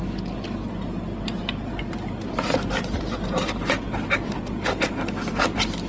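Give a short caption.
Packaging and fan-kit items being handled during an unboxing: scraping and rubbing with scattered small clicks and taps.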